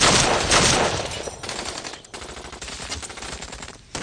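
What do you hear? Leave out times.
Battle gunfire.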